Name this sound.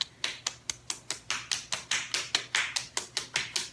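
face slapping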